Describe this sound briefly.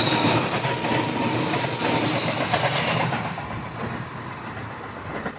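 Sound of a real electric train running past.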